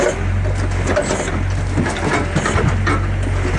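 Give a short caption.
Komatsu WB-150AWS backhoe's diesel engine running steadily while its hydraulic thumb and bucket grab logs.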